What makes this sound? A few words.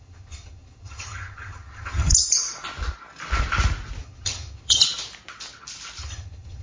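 lovebird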